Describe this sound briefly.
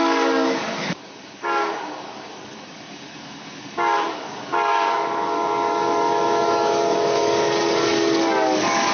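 Diesel locomotive air horns sounding a multi-note chord in long blasts and short toots: two long blasts.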